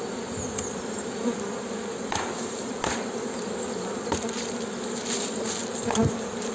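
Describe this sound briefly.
Honeybees humming steadily at an open hive.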